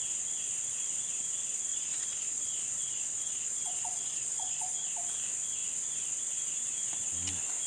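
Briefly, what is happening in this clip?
Forest insects throughout: a steady high-pitched drone with a rapid, evenly pulsing chirp beneath it. A few short knocks and thuds come from bamboo poles being handled.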